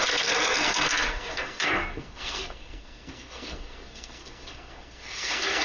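A roll of window-screen mesh being unrolled and slid across a screen frame and table: a loud rustling scrape for about two seconds with a sharp click, then a softer rustle swelling near the end.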